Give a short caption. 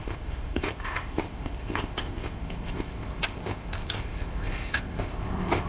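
A person chewing and crunching food close to a clip-on microphone.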